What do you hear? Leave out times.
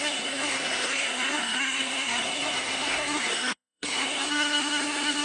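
Eureka Quick Up cordless stick vacuum running over carpet: a steady motor whine that holds level throughout.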